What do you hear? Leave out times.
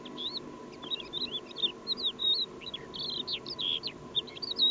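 Crested lark singing.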